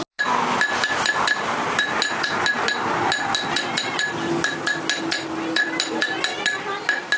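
A bench grinding wheel briefly, then a hand hammer tapping in quick, even blows, about three a second, each with a short metallic ring. The blows fall on the metal ferrule of a wooden machete handle resting on a steel stump anvil.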